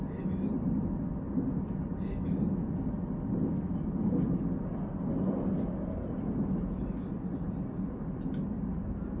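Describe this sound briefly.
Cabin noise inside a Korail Nuriro passenger train car under way: a steady low rumble with faint scattered rattles and a thin steady hum.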